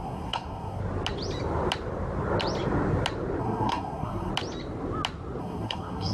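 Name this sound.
practice pad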